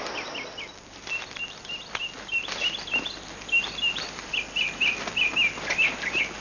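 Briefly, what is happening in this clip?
Birds chirping.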